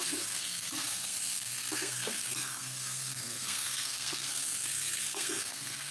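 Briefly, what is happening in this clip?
Pork belly cubes sizzling in a hot metal electric wok, with a metal spatula scraping and turning them now and then.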